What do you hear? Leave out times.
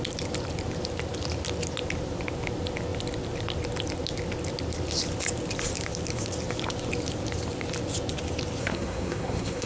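A cat licking a lickable cat treat from a squeeze tube: a steady run of quick, irregular wet lapping and smacking clicks.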